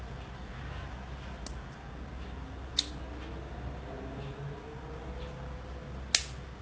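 Two short, sharp clicks about three seconds apart over a steady low hum.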